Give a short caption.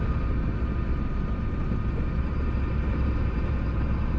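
Cab interior sound of a Dongfeng Chenglong 375 truck cruising on the highway: the diesel engine hums steadily under a wash of road and cab noise.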